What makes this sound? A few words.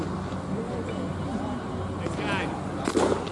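baseball glove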